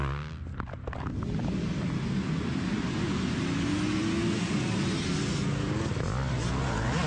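Dirt bike engine running hard, briefly easing off about half a second in, then a rising engine note as the bike accelerates.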